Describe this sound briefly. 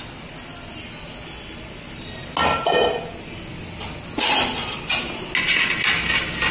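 A steel slotted ladle clinks and scrapes against a stainless steel kadai several times as a fried adhirasam is lifted out of the hot oil.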